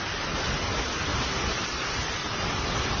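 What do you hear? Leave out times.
Steady rushing and splashing of floodwater thrown up by a car's tyres as it drives through a flooded road.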